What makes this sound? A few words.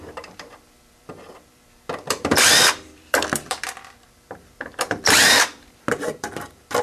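cordless drill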